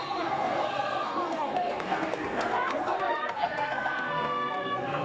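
A crowd of spectators yelling and cheering over one another, with one voice holding a long high shout about three seconds in.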